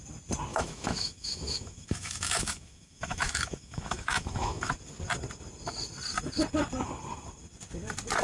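A knife handle pounding shallots and chillies in a small frying pan: irregular knocks and scrapes against the pan, about one or two a second, with a louder flurry near the end.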